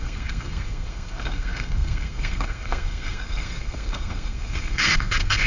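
Rowcruiser sailing rowboat moving fast through the water: a steady low wind rumble on the microphone with water hissing along the hull, then a louder splash about four and a half seconds in followed by a few smaller ones.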